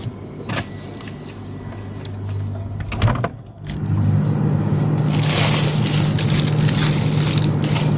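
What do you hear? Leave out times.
Refrigerator humming steadily with its door open while food is taken off the shelves. Containers knock against the shelves and packaging rustles.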